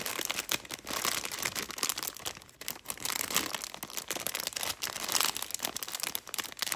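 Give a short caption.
Plastic snack wrapper of a packaged croissant crinkling and tearing as hands handle it and pull it open.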